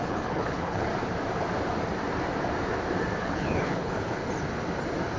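Steady rushing noise with no clear pitch, level and unbroken.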